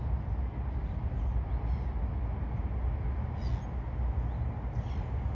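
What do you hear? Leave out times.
Birds calling by a river: scattered short, high calls, some in quick runs of chirps, over a steady low rumble.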